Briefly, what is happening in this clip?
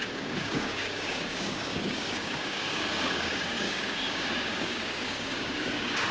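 Four-wheel-drive ute driving through soft sand.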